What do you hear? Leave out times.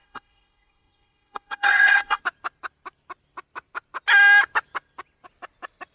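Red junglefowl hen calling.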